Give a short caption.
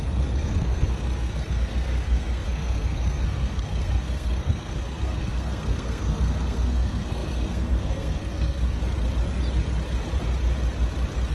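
Steady hum of road traffic, cars passing on the road below.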